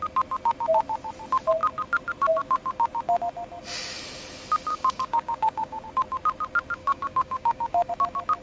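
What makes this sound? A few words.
dialing tones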